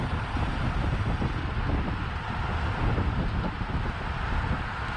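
Steady rush of wind buffeting the microphone of a camera riding at speed in a pack of racing road bicycles, with low road and tyre noise mixed in.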